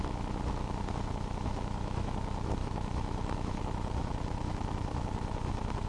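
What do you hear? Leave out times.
Steady low rumbling noise with a faint constant hum, unchanging throughout, with no distinct events.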